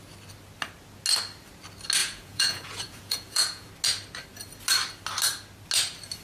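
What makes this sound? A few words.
band saw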